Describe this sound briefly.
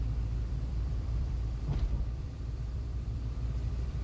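Inside a moving vehicle on a wet road: steady low engine and road rumble.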